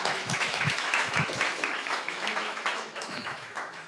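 An audience clapping, a dense patter of many hands that thins out and dies away toward the end.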